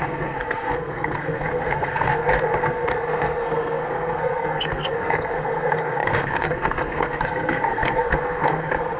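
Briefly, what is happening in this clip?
LGB G-scale model train running, heard from a wagon: the locomotive's electric motor and gears hum steadily while the wagon wheels click irregularly over the rail joints.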